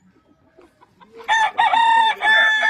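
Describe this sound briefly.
Young gamecock roosters, stags of seven to eight months, crowing in turn.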